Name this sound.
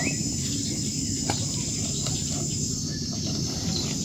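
insect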